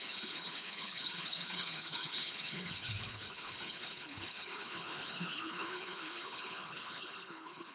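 Fishing reel's drag buzzing steadily as a hooked sturgeon runs and pulls line off the spool, fading near the end.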